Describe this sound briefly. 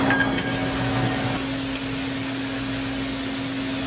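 CNC band saw blade cutting through a 100 × 100 × 10 mm steel angle, a steady machine hum with a whine.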